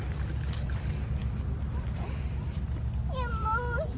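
A steady low rumble, with a young child's single high, drawn-out wordless call near the end.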